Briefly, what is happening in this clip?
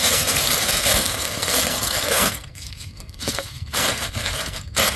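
Aluminium foil crinkling and rustling as it is wrapped and pressed by hand around a rabbit skewered on a wooden stick.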